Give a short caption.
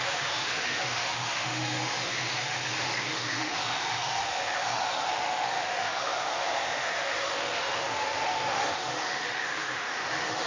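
Powermix Alpha plastering machine with a D7-2.5 rotor-stator pump running steadily while spraying gypsum plaster: a continuous machine hum under a broad hiss of air and material at the spray gun.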